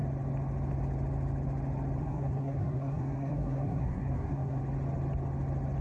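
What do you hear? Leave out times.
Light helicopter in flight, heard from inside the cabin: the engine and rotor make a steady, unbroken drone with a strong low hum.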